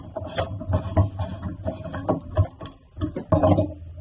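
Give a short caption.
Handling noise as a filament light bulb comes out of its cardboard box and bulbs are screwed into the sockets of a brass wall sconce: irregular small rubs, scrapes and clicks of paper, glass and metal.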